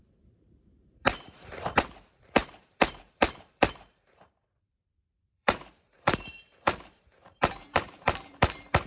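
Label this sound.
pistol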